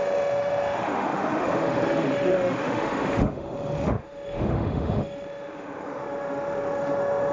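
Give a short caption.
Small Bissell vacuum cleaner running on carpet: a steady whine over a rush of air.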